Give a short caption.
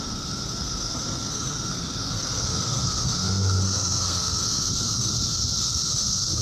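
Chorus of periodical cicadas (17-year Magicicada, Brood II) droning continuously.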